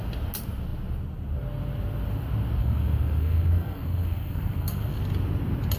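A few short, sharp clicks from a ratchet wrench and torque-angle gauge as engine bolts are tightened by angle, over a steady low rumble.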